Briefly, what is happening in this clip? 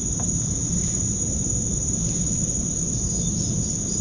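Steady, high-pitched chorus of insects droning without a break over a low, even rumble.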